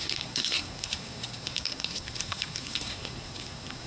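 Tissue foil (tissue paper laminated with aluminium foil) crinkling and crackling quietly between the fingers as the folds of a small origami model are pinched and pushed together. It gives scattered light clicks, with a few sharper ones about half a second in and just before halfway.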